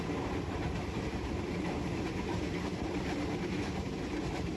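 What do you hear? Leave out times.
Passenger train running along the line, heard from the last carriage: steady wheel and track rumble with continuous clickety-clack of the wheels over the rails.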